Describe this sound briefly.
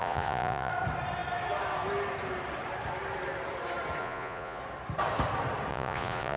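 Indoor volleyball gym ambience: a continuous mix of many players' voices calling across several courts, echoing in the large hall. Sharp smacks of volleyballs being hit stand out a few times.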